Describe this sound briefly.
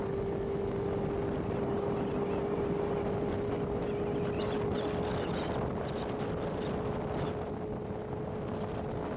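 Motorcycle engine running on the road, filmed from the bike.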